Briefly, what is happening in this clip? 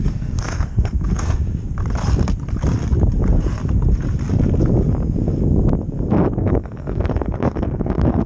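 Footsteps on packed snow in a steady walking rhythm, with wind buffeting the microphone.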